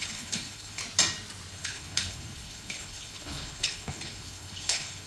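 Kitchen knife clicking against a cutting board as red-centred cooked meat is sliced, in about ten irregular taps with one sharper knock about a second in.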